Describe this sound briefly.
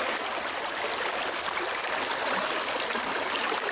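Fast river riffle rushing steadily around a wading angler, a constant hiss of moving water.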